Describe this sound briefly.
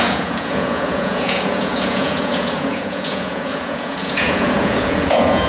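Wort boiling in an open copper brew kettle, a steady bubbling rush.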